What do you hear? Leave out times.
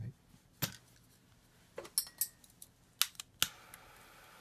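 Sharp clicks and taps of small hand tools and wires being handled at a circuit board.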